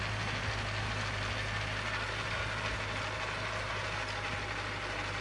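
Tractor's diesel engine running steadily under load as it pulls a multi-row inter-row cultivator through the soil.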